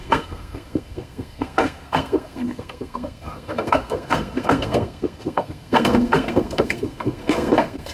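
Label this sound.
wood striking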